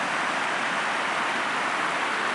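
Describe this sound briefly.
Creek water rushing over rocks and a small cascade, a steady hiss of flowing water.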